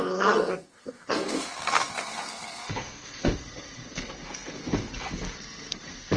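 A white puppy growling and whining in short rising and falling cries, with a brief pause between them. Then a dog gives quieter scattered knocks and scuffs as it noses and paws a small object across a wooden floor.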